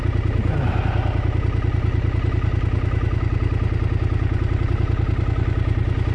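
Triumph Scrambler 900's parallel-twin engine running steadily at low revs, an even rapid beat, as the motorcycle rolls slowly.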